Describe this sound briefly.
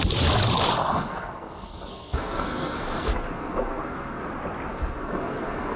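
Paddle strokes and water splashing and sloshing against a sea kayak's hull.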